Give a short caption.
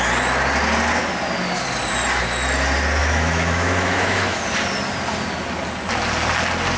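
Heavy diesel truck engine revving hard again and again, its pitch rising and falling, with high whistling tones sliding up and down over it.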